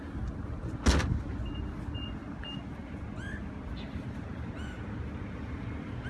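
The rear liftgate of a 2017 Nissan Murano SUV shutting with a single loud thud about a second in, followed by three short, even, high beeps.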